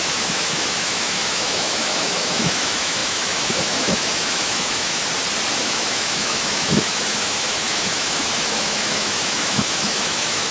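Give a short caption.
High-pressure waterjet cutting machine's jet hissing steadily, an even high hiss, with a few light knocks.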